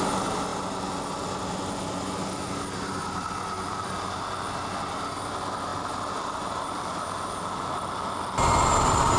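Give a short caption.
Engine and propeller of a single-engine floatplane, heard from inside the cockpit as a steady loud drone.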